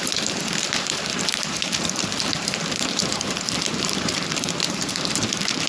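Campfire crackling: scattered, irregular sharp pops over a soft steady hiss.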